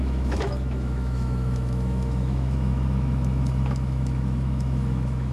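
Mini hydraulic excavator's diesel engine running steadily, with a sharp knock less than half a second in and a lighter click around three and a half seconds in.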